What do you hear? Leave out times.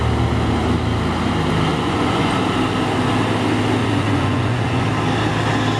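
Diesel engines of heavy trucks running steadily as they climb a steep grade in slow traffic, with cars and a motorcycle passing.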